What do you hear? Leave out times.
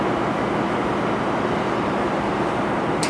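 Steady drone of a ferry's engines and onboard machinery heard from the deck, with a constant low hum.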